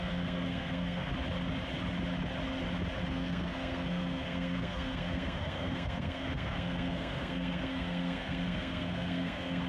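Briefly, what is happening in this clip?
Towboat's engine running steadily at speed, its low hum swelling and fading slightly, over the rush of the wake and wind.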